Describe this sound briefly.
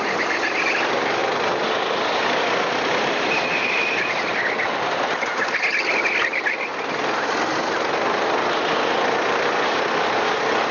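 Racing kart engine heard on board, its pitch rising in long sweeps again and again as the kart accelerates, under a loud steady rushing noise.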